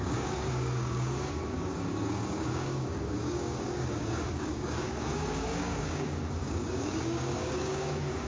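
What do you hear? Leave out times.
Monster truck supercharged V8 engines revving again and again.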